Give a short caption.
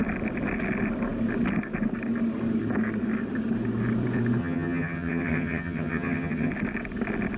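Steady rushing noise of a bicycle being ridden along a path: wind on the microphone and tyre noise, unbroken throughout.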